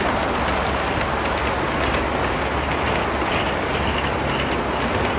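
Gauge 1 model freight train rolling past on the layout's track, a steady rumble of its wagons' wheels on the rails.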